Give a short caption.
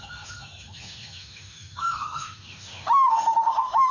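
Male zebra dove (perkutut) cooing.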